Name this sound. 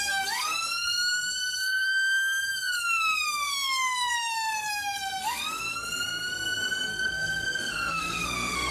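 ambulance siren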